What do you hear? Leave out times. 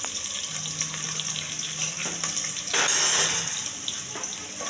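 Metal spoon stirring a large aluminium pot of rice and water, scraping and tapping against the pot's side, over a steady hiss.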